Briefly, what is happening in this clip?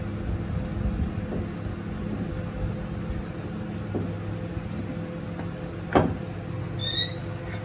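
Scattered knocks and clicks of a rubber air spring and its steel mounting bracket being worked into place under a truck frame.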